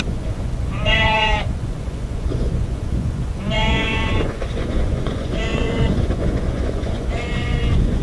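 Livestock bleating four times, each call a wavering bleat about half a second long, a couple of seconds apart, over a faint low rumble.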